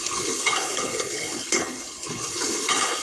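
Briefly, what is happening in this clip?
A metal spoon stirring okra into sizzling masala in a metal cooking pot: a steady sizzle with irregular scrapes and clinks of the spoon against the pot.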